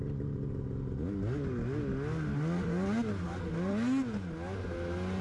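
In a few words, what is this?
snowmobile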